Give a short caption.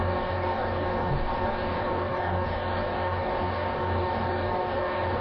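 Steady electrical hum made of several held tones.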